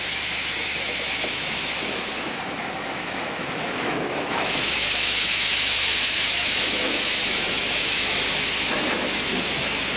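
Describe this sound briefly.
Steam locomotive venting steam.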